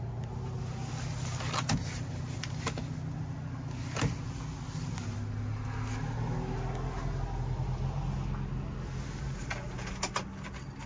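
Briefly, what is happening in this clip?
Inside the cab of a 1995 Subaru Sambar kei truck: a few sharp clicks and knocks over a low hum.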